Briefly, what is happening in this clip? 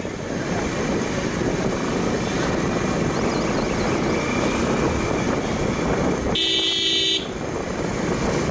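Steady rush of wind and road noise from a motorbike riding along, with a horn honking three short times.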